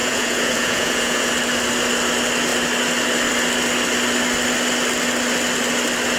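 Electric hand mixer running steadily at very low speed, its twin beaters working flour into a liquid batter, with a constant motor hum.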